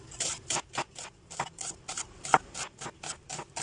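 Chef's knife slicing a red onion thinly on a cutting board: a quick run of short taps and crunches, about three to four strokes a second.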